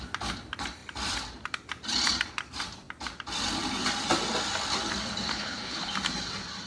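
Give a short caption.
Toy RC car with all four tires removed, its small electric motor whirring in stop-start spurts while the bare rims scrape and skid across a hard floor.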